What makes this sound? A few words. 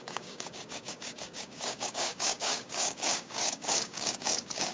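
rubbing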